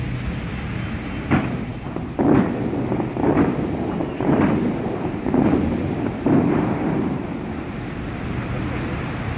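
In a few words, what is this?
fountain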